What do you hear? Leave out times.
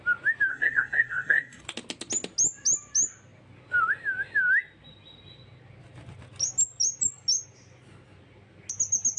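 Caged kemadi songbird calling in short bursts of sharp, very high chirps, three to eight at a time.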